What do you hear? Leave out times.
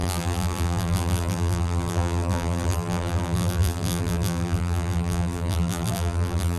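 Stainless steel mugs and utensils clinking and knocking as they are handled at a steel counter.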